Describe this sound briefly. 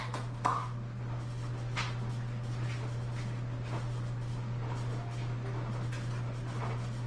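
A steady low hum, with a few light knocks and rustles over it.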